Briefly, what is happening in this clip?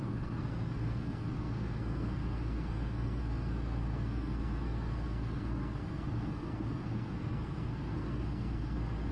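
Steady low hum of a stationary Hankyu electric train, its onboard equipment running while it stands still.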